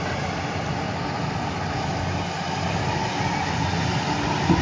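Excavator's diesel engine running steadily, with a small knock about four seconds in.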